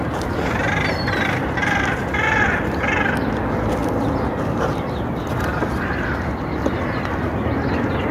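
Animal calls: a quick run of about five short, arched cries, then two fainter ones a few seconds later, over a steady outdoor hiss.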